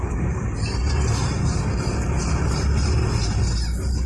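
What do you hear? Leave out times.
Traffic noise from inside a vehicle in slow city traffic: a steady low engine and road rumble.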